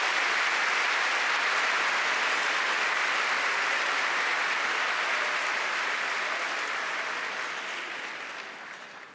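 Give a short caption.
Large banquet audience applauding.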